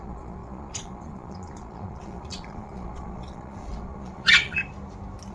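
Budgerigars chirping: a few faint short chirps, then one loud squawky chirp with a smaller one right after, about three-quarters of the way through, over a faint steady hum.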